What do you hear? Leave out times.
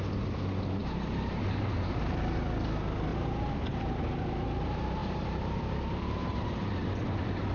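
9-horsepower go-kart engine running at race pace.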